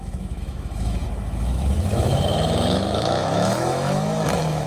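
Mercedes-AMG GT63 S's twin-turbo V8 with a decat exhaust accelerating hard away, its note climbing with the revs, with a sharp crack near the end.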